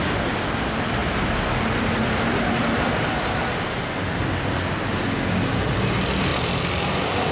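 Steady outdoor din of road traffic.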